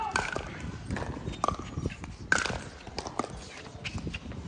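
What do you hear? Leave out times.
Pickleball play: irregular sharp pops of paddles striking the plastic ball and the ball bouncing on the court, with players' voices at times.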